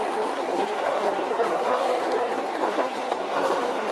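Steady road and drive noise inside a moving RV's cab, a continuous rushing rumble with faint ticks and rattles running through it.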